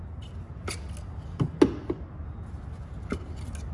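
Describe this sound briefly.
Ignition coils being handled and set down one after another: a scattered series of sharp plastic clicks and knocks, about eight in all, over a low steady hum.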